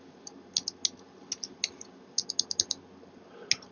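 Typing on a computer keyboard: about a dozen faint, irregular key clicks.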